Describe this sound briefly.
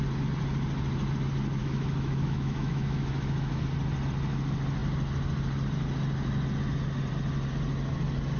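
Light helicopter in flight heard from inside the cabin: the engine and main rotor make a loud, steady drone with a strong low hum that holds one pitch.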